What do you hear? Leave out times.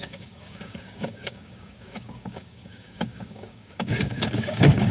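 Plastic interior trim around a car's glovebox being handled and fitted: a quick run of sharp clicks, snaps and knocks.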